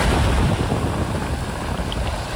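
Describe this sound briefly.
Small sea waves breaking and washing up a pebbly beach.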